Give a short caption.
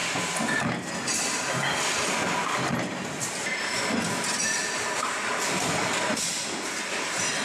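A 150-ton press punching holes in steel sheet: repeated heavy strokes and metallic clanks over a steady workshop din.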